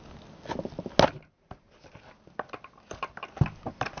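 A cardboard toy box with a clear plastic window being opened by hand: irregular crinkling and crackling of the plastic and cardboard, with a loud crackle about a second in.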